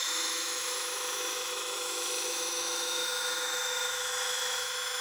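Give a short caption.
Dick bench grinder running steadily with a cleaver's edge held against its spinning felt polishing wheel: a constant motor whine with an even hiss over it.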